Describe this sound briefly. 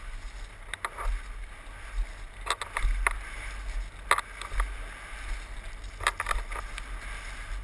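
Wind rumbling on a helmet camera's microphone as a mountain bike is ridden fast down a dirt trail, with tyre hiss on the dirt and irregular sharp clatters and knocks from the bike over bumps.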